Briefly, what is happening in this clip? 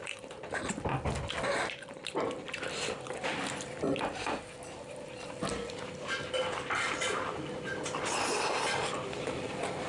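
Close-miked hand eating: fingers scraping and gathering rice on a stainless steel plate, with chewing and mouth sounds, over a faint steady hum.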